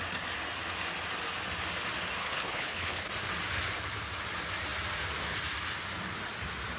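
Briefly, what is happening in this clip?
O gauge Lionel toy electric trains running on three-rail track: a steady rumble and rattle of wheels and motors with a low hum.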